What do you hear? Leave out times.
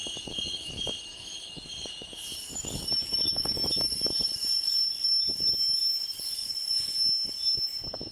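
Container freight train's wagons rolling past, the wheels squealing with steady high tones over a run of irregular wheel knocks.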